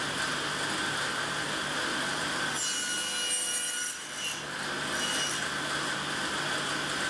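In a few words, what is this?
table saw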